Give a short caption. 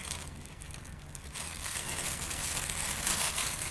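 Clear plastic bags worn over the hands crinkling and rustling in short, irregular crackles as the hands work.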